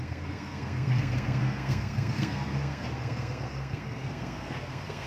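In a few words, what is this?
vehicle engine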